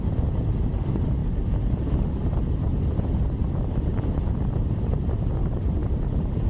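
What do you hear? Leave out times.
Steady wind rush buffeting the microphone of a bike-mounted camera on a bicycle riding at about 38 km/h, with no break or change in loudness.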